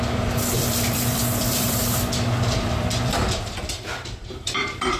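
Steady machine hum that cuts off abruptly about three seconds in, followed by several sharp clicks and knocks.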